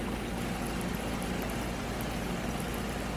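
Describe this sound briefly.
Small boat's outboard motor running steadily at low speed, with wind rumble on the microphone.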